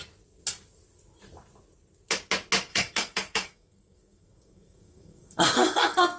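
Metal kitchen tongs tapped rapidly, about seven sharp knocks in just over a second, after a few faint clicks. A voice is heard briefly near the end.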